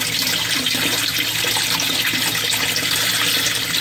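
A thin stream of water from an aquaponics grow-bed inlet pipe falling steadily into the bed's standing water, trickling and splashing. The inflow has been turned up to free a stuck U siphon.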